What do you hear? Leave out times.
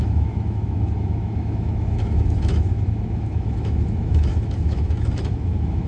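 Bus driving at road speed, heard from inside on the upper deck: a steady low engine and road drone, with a few brief rattles from the bus's fittings.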